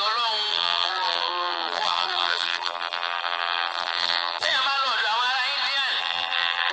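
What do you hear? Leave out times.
Continuous speech from a single speaker, thin and tinny with no low end, as if through a radio or small loudspeaker.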